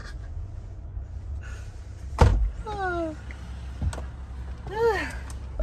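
A Jeep's diesel engine idling, heard from inside the cabin, while a car door is opened with a sharp knock about two seconds in and slammed shut, the loudest sound, at the very end.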